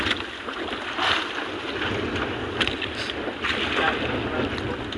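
Wind buffeting the microphone over water sloshing and splashing against a small boat's hull at sea, with brief splashes every second or so.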